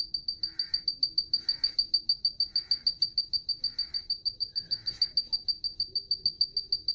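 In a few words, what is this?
buzzer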